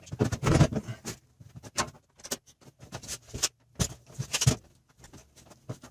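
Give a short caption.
Irregular clicks, taps and knocks of hands handling tools and parts at a wall-mounted water heater.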